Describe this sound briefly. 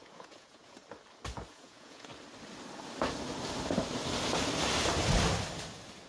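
Two dull thumps.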